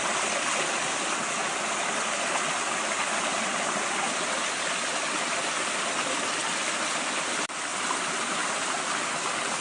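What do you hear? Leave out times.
Shallow rocky stream flowing, a steady rush and babble of water, with a few light clicks scattered through it.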